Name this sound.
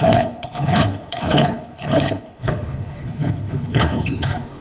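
hammer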